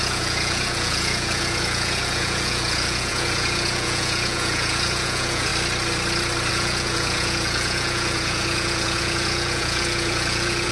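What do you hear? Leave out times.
Tractor diesel engine running steadily under load while pulling a harrow through tilled soil, heard from the driver's seat.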